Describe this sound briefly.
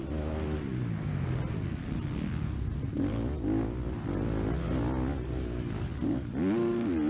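Motocross bike engine revving hard, its pitch climbing and dropping again and again as the throttle is worked over the rough track, heard from a helmet camera on the rider.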